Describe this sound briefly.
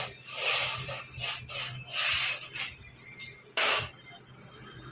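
A crawling baby's hands and knees scuffing and slapping on a stone floor and a quilt: a run of short rubbing sounds.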